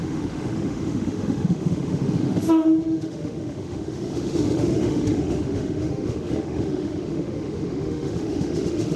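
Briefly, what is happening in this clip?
Electric commuter train (KRL) approaching and running along the platform.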